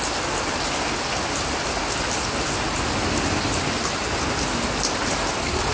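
Steady rain, with scattered single drops ticking sharply on a hard surface.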